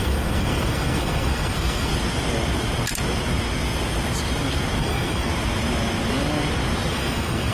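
Caulking gun squeezing sealant into drilled holes in asphalt roof shingles, with one sharp click about two and a half seconds in and a few fainter ticks later, over a steady low outdoor rumble.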